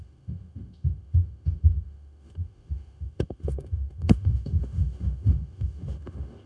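Handling noise from a phone camera being moved and set down on a carpeted floor: irregular dull low thumps, with two sharp clicks around the middle.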